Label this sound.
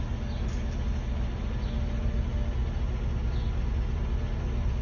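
traffic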